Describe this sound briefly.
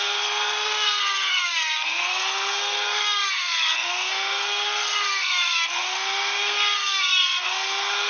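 Dremel rotary tool with a cut-off wheel spinning up to speed and cutting a slot into a metal bracket.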